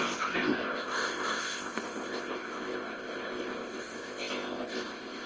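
Shortwave static hissing steadily from the speaker of a Sony ICF-F12S portable radio, tuned between stations during a band scan.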